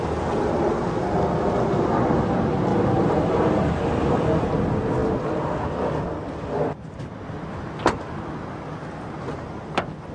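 A car engine running close by amid street noise, cutting off abruptly about seven seconds in; a single sharp click follows about a second later.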